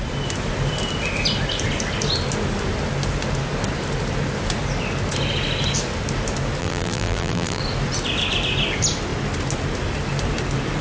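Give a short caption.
A wood campfire crackling, with birds chirping now and then.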